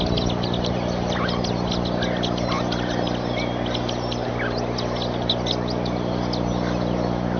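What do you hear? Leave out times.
Young eagles in the nest chirping and peeping faintly.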